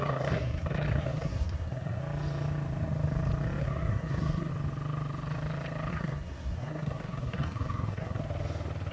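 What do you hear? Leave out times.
Dirt bike engines heard from a distance.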